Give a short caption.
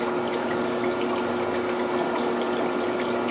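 Potter's wheel turning under a large wet-clay pot as the wall is pulled up by hand: a steady hum with an even hiss of hands sliding on wet clay.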